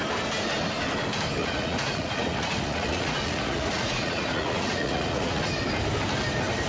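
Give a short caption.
Double-stack intermodal container train's well cars rolling steadily past, wheels clacking over the rail joints, with a thin, wavering high squeal from the wheels on the rails.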